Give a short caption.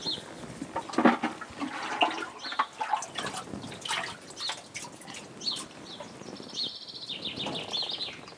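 Irregular knocks, scrapes and rustles of hands working with a bucket and rope among stone, while a bird chirps now and then.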